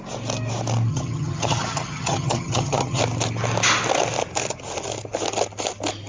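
Scissors cutting through a woven plastic rice sack: a run of repeated snips with scraping and crackling of the stiff plastic. A low steady hum sits underneath.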